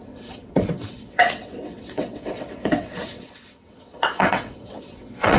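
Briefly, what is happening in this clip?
Kitchen handling sounds of measuring out a spice: a measuring spoon and spice container clinking and knocking.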